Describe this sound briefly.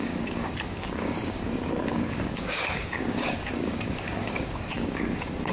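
Turkish Angora cats purring steadily in a low, pulsing rumble, with small wet clicks of licking as the mother grooms her kitten.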